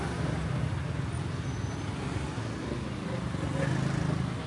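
Street traffic: a steady low drone of passing vehicles, swelling a little about three and a half seconds in.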